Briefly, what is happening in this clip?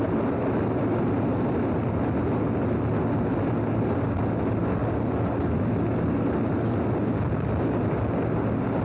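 Motorcycle running steadily at highway cruising speed, its engine drone mixed with wind noise on the microphone.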